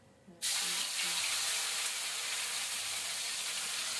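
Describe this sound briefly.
Ground green chili sambal hitting hot oil in a wok and sizzling.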